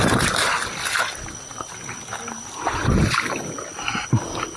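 Rustling and brushing against twigs and branches, loudest in the first half second, then fainter, with a dull thump about three seconds in and a couple of small clicks.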